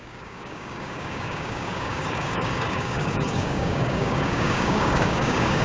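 Road traffic noise: a steady wash of passing motorbikes and other vehicles that fades in and grows louder over the first few seconds.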